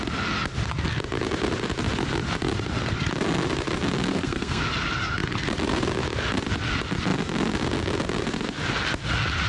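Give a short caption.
Aerial fireworks display: a dense, continuous barrage of bangs and crackling from bursting shells.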